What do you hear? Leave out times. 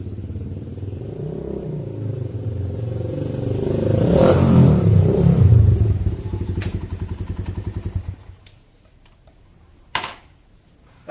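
Motorcycle engine approaching and growing steadily louder.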